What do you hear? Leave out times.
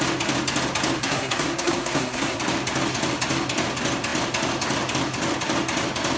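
Pillow-shape charcoal briquetting roller press and vibrating screen running, briquettes clattering on the perforated metal screen.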